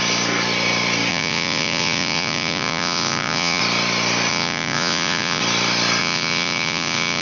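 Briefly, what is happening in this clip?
Pressure washer running steadily at an even, unchanging level.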